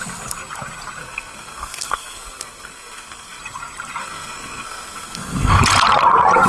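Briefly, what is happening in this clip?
Scuba diver breathing underwater through a regulator.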